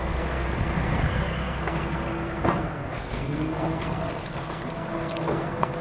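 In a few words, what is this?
garbage truck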